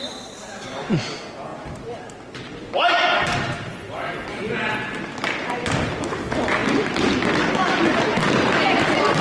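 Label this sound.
whistle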